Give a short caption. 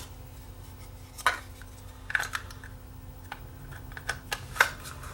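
Plastic case of a small power adapter being handled and pressed back together by hand: scattered clicks, taps and scrapes of plastic parts.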